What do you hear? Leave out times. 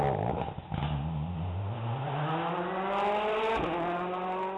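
Rally car passing at speed.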